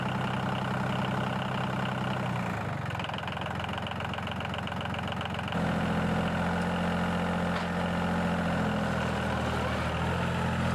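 Small DC electric motors of a miniature DIY model tractor running with a steady buzzing whine. The pitch and tone shift about three and five and a half seconds in.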